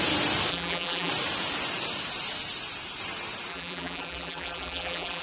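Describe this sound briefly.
Gas-fired deep fryer with a Riello forced-draft burner running.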